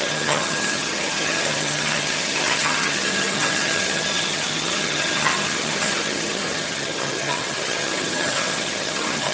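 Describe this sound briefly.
Pneumatic screed pump at work: a steady rush of compressed air driving sand-cement screed through the delivery hose into the discharge pot, with a few knocks along the way.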